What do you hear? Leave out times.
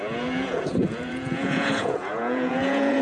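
Snowmobile engine revving up and down repeatedly as the sled climbs through deep snow.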